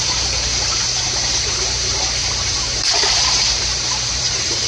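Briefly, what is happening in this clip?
Hands moving koi in a plastic tub of water.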